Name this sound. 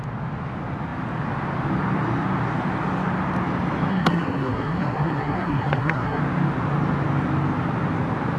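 vehicle engine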